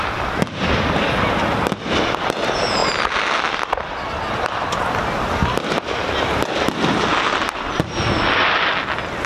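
Aerial firework shells bursting: a run of sharp bangs, roughly one every second, over a steady background rumble.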